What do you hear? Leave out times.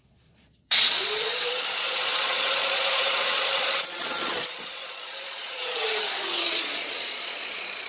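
Corded power tool cutting into a truck's sheet-metal fender.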